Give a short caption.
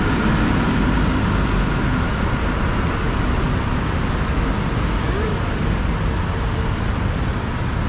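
Steady city road traffic noise: a continuous low rumble with a hiss on top, without breaks.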